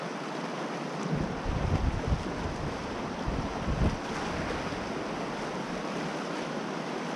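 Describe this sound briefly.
Whitewater rapid rushing and splashing around a kayak, heard close to the water.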